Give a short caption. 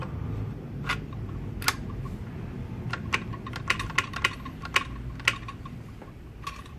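A stripped bolt-action rifle's bolt and a brass cartridge case handled at the action.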